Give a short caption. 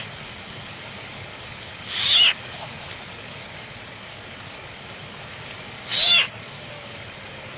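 An unseen animal calling over and over.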